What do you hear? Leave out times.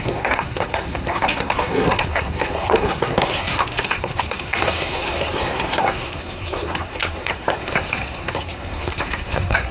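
Hand-washing a black plastic speaker cabinet panel in a plastic basin of soapy water: irregular rubbing and scraping on the plastic, small knocks of the panel against the basin, and splashing suds.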